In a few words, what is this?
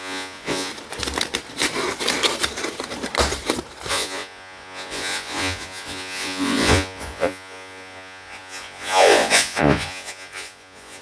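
masking tape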